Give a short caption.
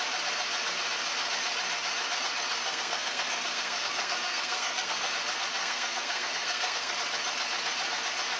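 A 10-inch Logan metal lathe running steadily at about 170 RPM, its motor and gearing giving a constant mechanical whir.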